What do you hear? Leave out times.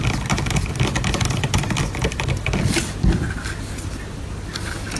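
Small clicks and scrapes of a precision screwdriver working the screws of a screw-terminal block on a circuit board while wires are fitted.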